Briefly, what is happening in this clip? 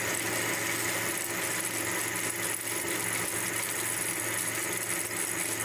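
Sieg SX2P mini-mill running.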